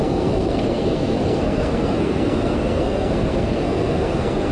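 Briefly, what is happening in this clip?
Steady low rushing of wind and river water.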